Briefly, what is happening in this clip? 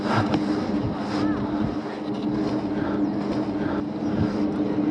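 Wind rushing over the camera microphone and skis hissing and scraping on groomed snow during a downhill run.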